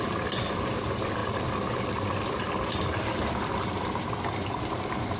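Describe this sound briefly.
Spiced gravy boiling steadily in a pot as marinated meat is added.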